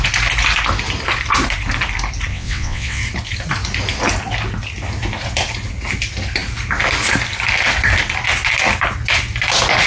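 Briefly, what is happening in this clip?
Several puppies eating dry kibble from food dishes: irregular crunches and clicks of kibble and muzzles against the bowls.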